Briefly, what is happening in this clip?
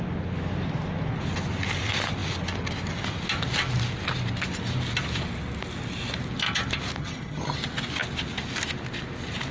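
Fibrous baffle packing being pulled by hand out of a Vance & Hines 4.5-inch Destroyer slip-on muffler: scratchy crackling and scraping.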